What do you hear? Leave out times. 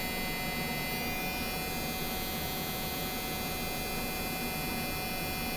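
Varian Clinac 6EX medical linear accelerator switching its treatment beam on and off.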